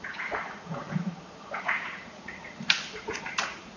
Sound effects > Animals
Woodpecker pecking bird